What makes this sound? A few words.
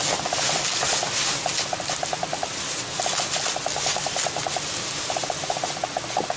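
plastic bag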